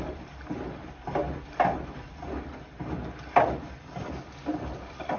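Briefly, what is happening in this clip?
Siemens front-loading washing machine in its wash cycle.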